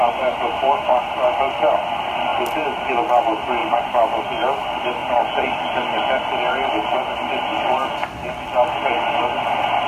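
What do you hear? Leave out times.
Ham radio receiver audio on the 20-metre band.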